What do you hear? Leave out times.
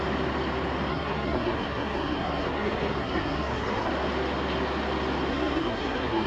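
Steady vehicle running drone, engine hum mixed with road noise, unchanging in pitch and level, as from a vehicle cruising at constant speed.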